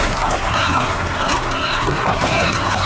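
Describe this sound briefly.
A large flock of birds calling continuously, many short overlapping honks and chirps, with a low steady hum beneath.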